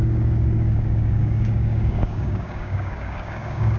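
Vehicle driving on a gravel road, heard from inside the cab: a steady low rumble of engine and tyres that dips for about a second a little past halfway.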